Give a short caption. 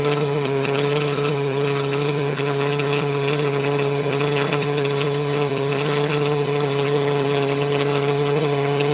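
Pulsed MIG/MAG welding arc from an EWM inverter welder set to about 200 amps in spray transfer, running steel wire: a steady, even buzz at the pulse rate over a continuous hiss of the arc.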